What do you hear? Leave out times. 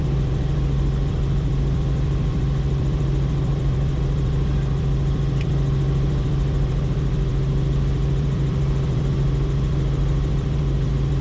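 Helicopter in flight: the steady, loud drone of its turbine engine and rotor, a strong low hum with steady higher tones above it, unchanging throughout.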